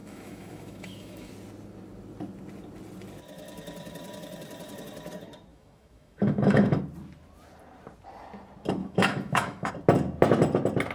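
Small homemade steam engine running fitfully: a steady hiss, then, a little past halfway, loud rapid mechanical chattering in short, uneven bursts, one and then a cluster of several near the end, as the unreliable engine catches and stalls.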